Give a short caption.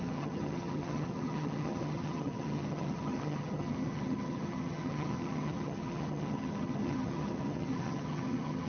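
Three outboard motors at the stern of a speedboat running steadily at speed, a constant drone over the rush of the churning wake.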